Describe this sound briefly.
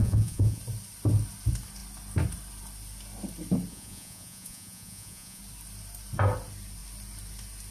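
Onion and grated carrot sizzling in oil in a non-stick frying pan while being stirred with a spatula.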